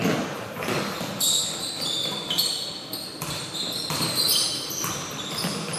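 Basketball game play: the ball bouncing on the court several times, with sneakers squeaking in short high squeals.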